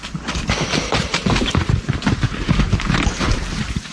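Cattle hooves moving over dry, sandy corral ground: a run of irregular knocks and dull thuds, a little busier from about a second in.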